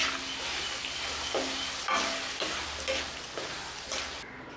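Lovi-lovi fruit halves being stirred with a wooden spatula in hot chilli-spice oil in a pan: a steady sizzle, broken by a few knocks and scrapes of the spatula against the pan. The sizzle stops suddenly near the end.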